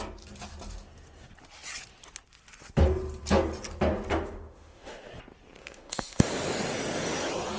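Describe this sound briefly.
Split firewood knocking and clunking as it is stacked into a steel barrel stove's firebox.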